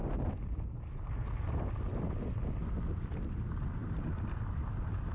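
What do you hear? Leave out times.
Steady wind buffeting on the microphone of an electric bike moving at speed over a sandy dirt road, with the low rumble of the tyres on the sand.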